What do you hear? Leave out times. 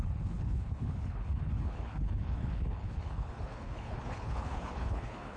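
Wind buffeting a handheld camera's microphone outdoors.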